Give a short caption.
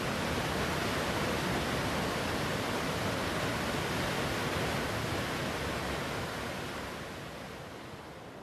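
Waterfall on a mountain stream.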